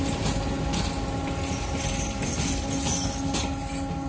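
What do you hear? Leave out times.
Twin WDG-3A diesel locomotives, ALCO 251 sixteen-cylinder engines, hauling a passenger train past, their rumble growing steadily louder as they approach.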